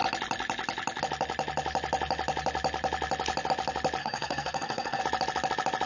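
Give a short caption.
Miniature model engine running steadily with a fast, even beat.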